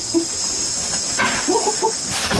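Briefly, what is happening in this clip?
Steady high-pitched insect chorus.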